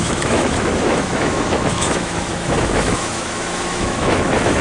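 Wind buffeting the microphone on a moving motorboat, over the wash of choppy water and the steady drone of the outboard motor underneath. The heavy rumble eases for about a second a little past the middle.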